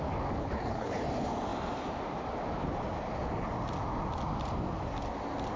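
Steady traffic noise of cars passing on a wet road, a constant hiss over a low rumble. A few faint clicks come about three and a half to five and a half seconds in, from the camera's shutter.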